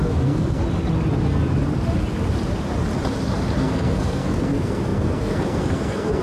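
Low, steady rumble of a San Lorenzo motor yacht's engines as it passes slowly, mixed with wind buffeting the microphone and water washing.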